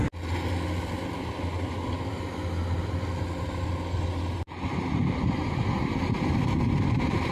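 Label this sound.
combine harvester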